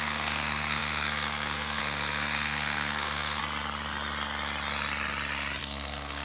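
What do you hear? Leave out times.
Tractor diesel engine running steadily at high revs, a constant drone.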